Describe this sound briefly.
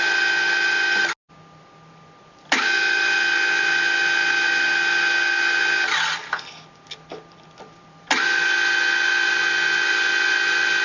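Electric motor of a workshop machine running with a steady high whine.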